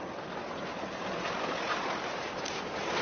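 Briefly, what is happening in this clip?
Sea waves washing in, with wind on the microphone, in several swells.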